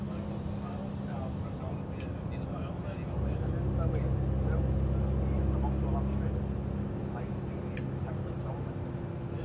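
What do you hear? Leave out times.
Cummins diesel engine of a Volvo Olympian double-decker bus running under way, heard from inside the upper deck as a steady low drone.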